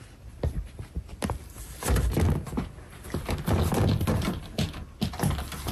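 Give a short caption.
Cats scrabbling at and bumping against a board and wire cage.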